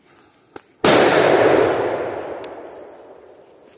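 Enigma FP3 firecracker (1.9 g) going off about a second in: one sharp bang followed by a long echo that fades away among the trees, a very clean sound.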